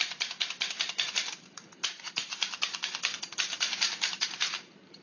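Pepper mill being twisted over a pan, giving rapid ratcheting clicks of about seven a second, with a short pause about halfway through; the clicking stops shortly before the end.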